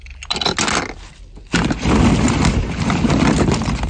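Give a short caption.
Hollow plastic play-pit balls clattering and knocking together as a hand rummages through them in a plastic tub.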